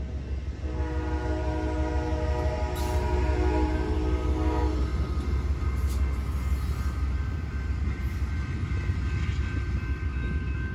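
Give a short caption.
Amtrak #821's locomotive horn sounding a multi-note chord in a series of blasts, the pattern blown for a grade crossing.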